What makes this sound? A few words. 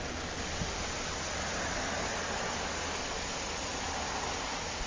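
waterfall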